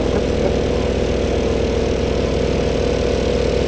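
An engine idling steadily on the bowfishing boat: an even, unchanging hum.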